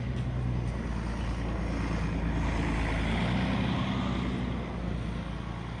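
Articulated city bus driving past, its engine and tyre noise growing louder to a peak about two and a half to three and a half seconds in, then fading.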